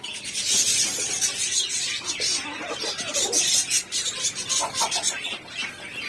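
A flock of aviary finches chirping, a dense chatter of many short, high calls.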